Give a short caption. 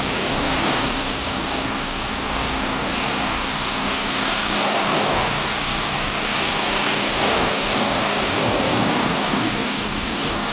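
Pressure washer running steadily: its engine drones low under the loud hiss of the high-pressure water jet spraying a pergola.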